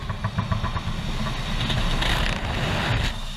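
Steady rush of wind and engine noise inside a cargo plane's hold with the rear ramp open during an airdrop, with a short run of rattling clicks about half a second in.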